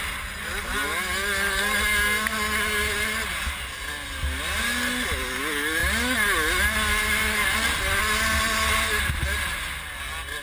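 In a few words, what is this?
dirt bike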